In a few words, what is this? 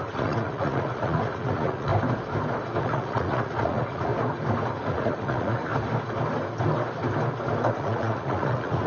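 washing machine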